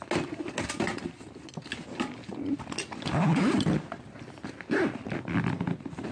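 Survival gear being packed back into a fabric backpack: rustling, with irregular clicks and knocks as items are handled and pushed in, and a louder stretch about three seconds in.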